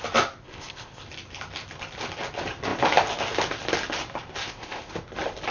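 Brown paper mailer envelope being crinkled and torn open by hand: irregular crackly rustling, a little louder about three seconds in and again near the end.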